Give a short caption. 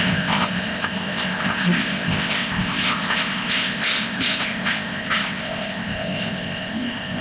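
FD-1A-50 lab freeze dryer's refrigeration unit running with a steady hum while its cold trap cools down.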